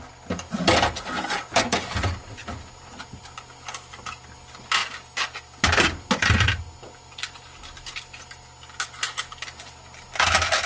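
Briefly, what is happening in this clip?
Gear being loaded into a car's boot: irregular knocks, thumps and metallic rattles in several bunches.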